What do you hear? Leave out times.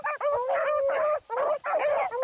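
A pack of beagles baying almost without pause as they run a rabbit's trail, several voices overlapping.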